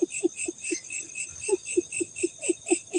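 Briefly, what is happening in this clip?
Night chorus: crickets or other insects pulsing steadily.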